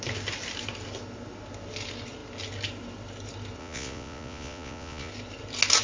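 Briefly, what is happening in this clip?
Crisp lettuce leaves rustling and crackling as they are handled and laid onto a tortilla: a handful of short crinkles.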